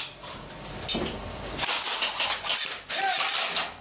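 A run of sharp clacks and knocks, about four a second, starting about two seconds in after a single click at the very start.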